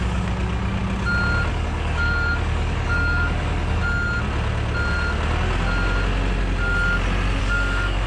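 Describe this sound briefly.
Diesel engines of heavy equipment running steadily, with the revs shifting now and then.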